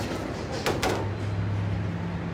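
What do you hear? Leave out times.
A large knife blade scraping down a long metal skewer, pushing chunks of roasted mutton off onto aluminium foil. There are a few scrapes.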